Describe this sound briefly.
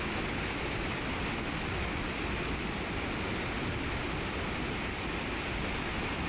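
Waterfall spilling over tiered rock ledges, a steady, unbroken rush of falling water.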